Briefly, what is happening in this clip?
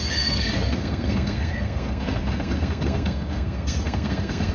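Freight cars (tank cars, covered hoppers and coal gondolas) rolling past with a steady low rumble, their steel wheels squealing and screeching on and off through most of the stretch.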